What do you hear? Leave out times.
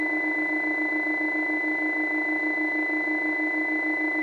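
A steady, unchanging hum with a fixed high-pitched whine above it, all at one level.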